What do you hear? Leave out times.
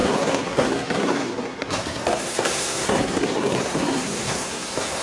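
Fireworks going off in a dense, continuous barrage of rapid crackling bangs as aerial shells burst overhead.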